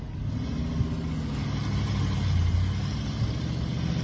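GM LQ9 6.0-litre small-block V8 in a rock-crawling Jeep CJ, running under load as the Jeep climbs over rocks, with the revs rising a little near the end.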